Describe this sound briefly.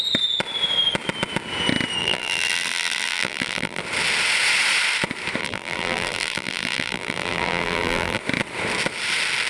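Fireworks display of aerial shells bursting in a rapid, continuous run of bangs and crackle.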